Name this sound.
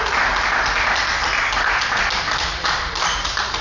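clapping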